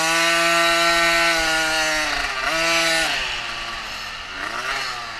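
Small dirt bike engine under throttle, holding a steady high rev. About two and a half seconds in it dips and picks up again, then eases off to a lower, wavering pitch and gets quieter.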